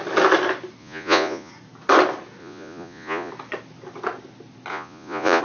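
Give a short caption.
Red plastic toy fire truck rattling and knocking as a baby pushes it across carpet and tips it over: a few sharp knocks and several clattering runs.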